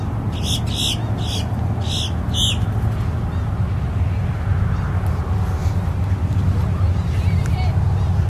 sound-aggressive bird calls at beach
Beach in Florida
beach, birds, aggressive, waves, field-recording